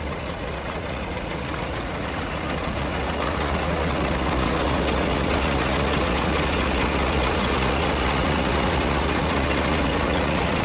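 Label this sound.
truck engine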